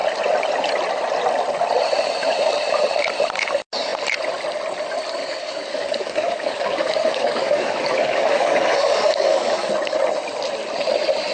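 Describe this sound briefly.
Underwater ambience picked up by a diver's camera on a reef.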